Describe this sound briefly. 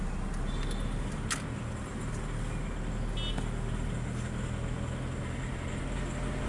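Nissan Primera driving slowly, heard from inside the cabin: a steady low engine and tyre-on-road rumble, the engine note shifting in pitch with speed.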